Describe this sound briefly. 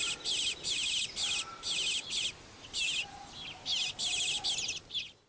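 Eastern bluebird fledgling begging calls.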